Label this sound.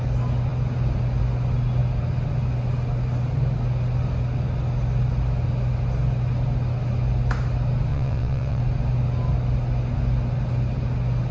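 machine hum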